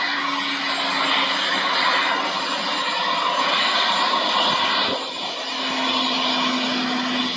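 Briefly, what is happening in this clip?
Bombardier Challenger 300 business jet's turbofan engines running as it taxis past: a steady rush with a whine whose pitch slowly drops as it goes by.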